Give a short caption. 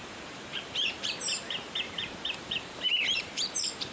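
Birds chirping in repeated bursts of quick, short high notes, with brief lulls, over a faint steady hiss.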